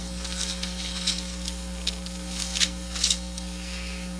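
Soft, brief rustles of thin Bible pages being turned, a few scattered through the pause, over a steady electrical mains hum.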